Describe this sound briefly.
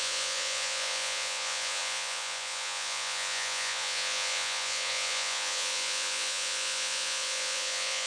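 Angle grinder with an abrasive disc running continuously against a steel knife blade: a steady motor whine that wavers slightly as the disc is pressed on, over a rough grinding hiss.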